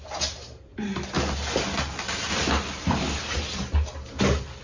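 Cardboard box being handled and opened: irregular knocks, low thumps and rustling.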